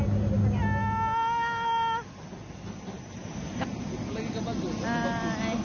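Steady low drone of a turboprop airliner heard from inside the cabin, cutting off about a second in. A held high-pitched note overlaps its end. Then comes quieter open-air background with a second short high-pitched call near the end.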